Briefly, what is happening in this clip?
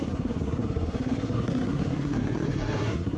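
Enduro dirt bike engine, heard close up from on board, revving up and down as it is ridden along a rough trail, with a few sharp knocks and rattles from the bike over the ground.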